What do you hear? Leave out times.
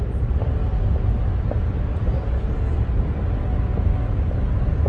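Steady low rumble of city street traffic.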